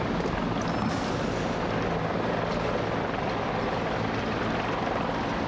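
Helicopter engine and rotor drone, steady and loud, with a low hum underneath.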